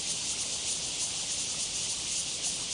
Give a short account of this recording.
Cicadas sound, Distant traffic sounds and, sound of the waves, Zoom H2n MS+ XY